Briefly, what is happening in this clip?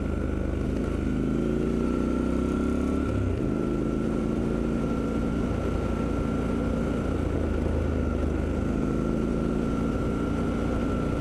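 Triumph Scrambler 1200 XE's parallel-twin engine under way on a dirt trail, its pitch rising and falling over and over as the throttle is opened and closed through the gears.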